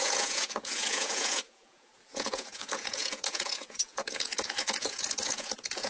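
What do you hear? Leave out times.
Hand wire brush scrubbing a rusty steel hole punch in quick, uneven strokes, cut by a brief pause.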